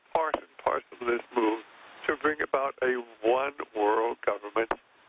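Speech only: a person talking without pause, heard over a narrow, phone-like sound band.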